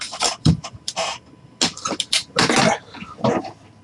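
A quick, irregular run of sharp clicks and knocks, about a dozen, some with a short rustle after them: handling noise from objects being moved about on a desk.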